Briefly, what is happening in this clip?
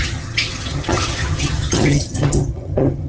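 Kitchen sink tap running as hands are rinsed under it.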